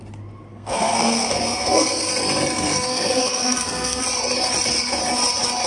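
Hand-held immersion blender running steadily with a motor whine, puréeing a butter chicken gravy in the pan; it starts about a second in.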